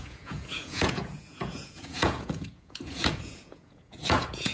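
Knife cutting a honeydew melon on a cutting board: a series of sharp chopping knocks, the four loudest about a second apart.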